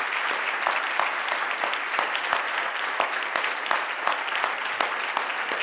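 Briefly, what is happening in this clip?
An audience applauding in a hall, a dense steady clatter of many hands.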